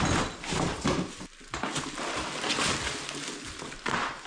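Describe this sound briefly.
Cardboard shipping box being torn and pulled apart, with plastic wrapping crinkling as it is handled. The sound is a string of irregular scrapes, rustles and knocks.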